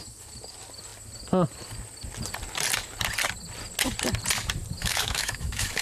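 Insects chirping steadily, with a short spoken 'huh' about a second in and irregular rustling and knocking noises through the second half.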